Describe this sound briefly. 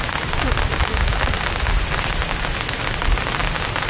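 Steady rain falling on water and reeds, a dense patter of small drops.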